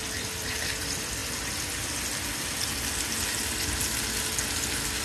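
Beef-and-sausage hamburger steak patties sizzling steadily in a little oil in a cast-iron skillet, searing on their first side.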